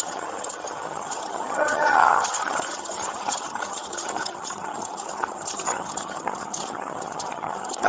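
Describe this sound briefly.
Footsteps crunching on a gravel dirt road with equipment rattling, as heard on a body-worn camera.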